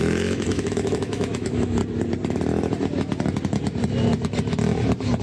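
Vintage snowmobile engine running steadily at idle, its pitch wavering slightly.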